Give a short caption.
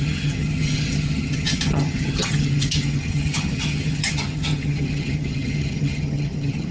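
Potter's wheel running with a steady low hum while wet clay squelches and slaps under the potter's hands, with a few short clicks. The clay is being coned up and down on the spinning wheel to make it even before throwing.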